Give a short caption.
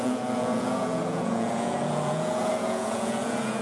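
Classic Mini race cars' small four-cylinder engines running hard as a pack goes by, several engine notes overlapping and repeatedly rising and falling in pitch through revving and gear changes.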